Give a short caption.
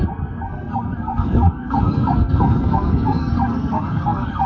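Emergency vehicle siren over the steady rush of floodwater.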